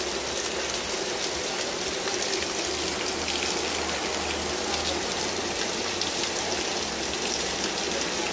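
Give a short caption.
Steady rain falling on a paved street, with water running off a roof spout onto the pavement.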